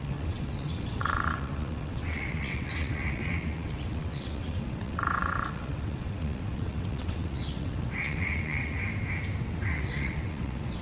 水上巷, Puli Township, Nantou County - In the bamboo forest
In the bamboo forest, Bird sounds, Traffic Sound
Zoom H2n MS+XY
21 April 2016